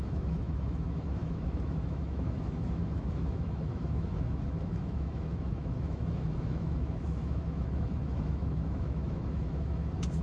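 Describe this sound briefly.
Steady low rumble of a vehicle driving on the highway, engine and tyre noise without change.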